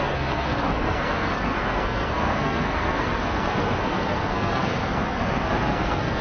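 Steady city traffic noise from cars passing on the street, with a constant low rumble.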